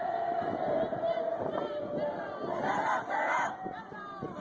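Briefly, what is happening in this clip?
Group of marching cadets chanting a cadence in unison.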